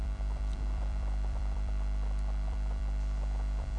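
Steady, low electrical mains hum with its overtones, on an otherwise idle microphone.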